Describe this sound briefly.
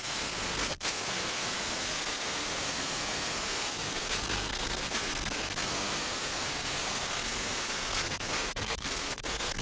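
Loud, steady hiss of static from an analog FPV video receiver's recording, picked up while the crashed quad lies in the grass.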